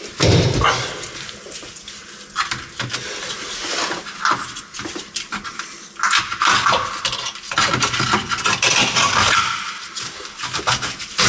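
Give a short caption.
Hands working on a pickup truck's wiring harness under the chassis: scattered clicks, taps and rustles of wires and connectors being handled.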